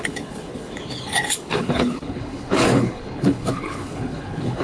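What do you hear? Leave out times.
Small steel parts clinking and tapping on a metal work surface: galvanized threaded rods, hex nuts and bent steel plates knocked together and set down, with a nut being threaded onto a rod.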